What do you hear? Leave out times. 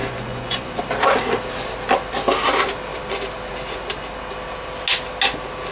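Irregular light clicks and taps of metal parts being handled as a grinder's angle-setting fixture is adjusted and its screws are worked, with a few sharper knocks among them.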